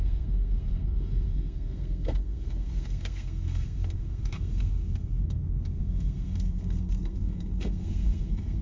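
A car on the move: a steady low rumble of engine and road noise, with scattered light clicks and rattles.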